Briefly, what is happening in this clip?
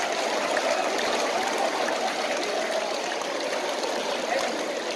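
A large crowd of students clapping steadily with their hands raised above their heads.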